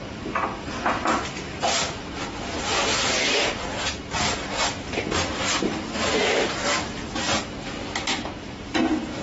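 Tailstock of a Oneway lathe being handled by hand: faint, scattered clicks, knocks and short rubbing sounds.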